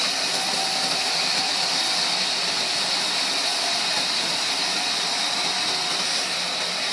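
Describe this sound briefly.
Band sawmill blade cutting lengthwise through a large log.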